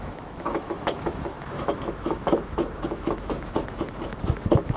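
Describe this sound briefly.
A chef's knife chopping ginger on a plastic cutting board.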